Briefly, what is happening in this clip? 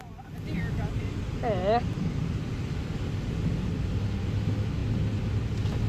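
Steady road and rain noise inside a vehicle's cabin while driving on a wet highway in heavy rain, with a low engine hum.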